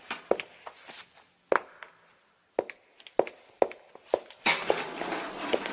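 Footsteps on a hard floor: a string of short, irregular steps, about two or three a second, followed near the end by a second or so of steady noise.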